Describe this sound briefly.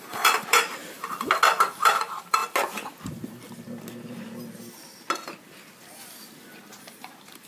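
Cat eating from a food bowl.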